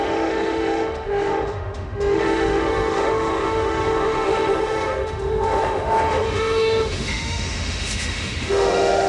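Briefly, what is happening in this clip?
Locomotive multi-chime air horn sounding a series of long and short blasts.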